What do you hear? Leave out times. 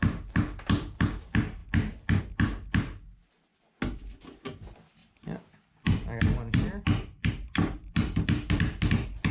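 Steel claw hammers driving nails into the wooden sides of a beehive box.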